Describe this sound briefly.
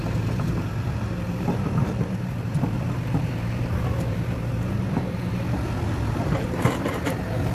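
Kobelco hydraulic excavator's diesel engine running steadily under digging load, its note swelling and easing as the arm works. Repeated sharp knocks and clatters come from the steel bucket scraping and biting into clumpy soil and stones.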